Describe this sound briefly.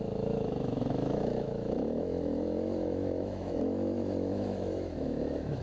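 KTM dirt bike engine running and revving under load on a steep rock climb, its pitch rising and falling with the throttle.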